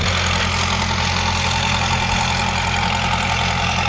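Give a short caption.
Skid steer engine running steadily as the machine drives across the grass carrying a cultivator on its forks.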